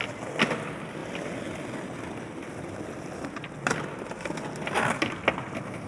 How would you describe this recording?
Skateboarding on the esplanade, sunny day. Tech Note : Ambeo Smart Headset binaural → iPhone, listen with headphones.